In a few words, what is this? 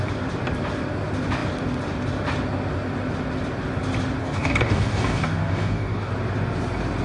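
bus engine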